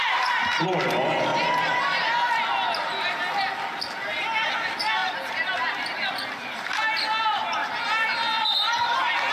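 Basketball arena sound during a stoppage in play: sneakers squeaking on the hardwood court in many short chirps, and a ball bouncing, over the voices of players and crowd.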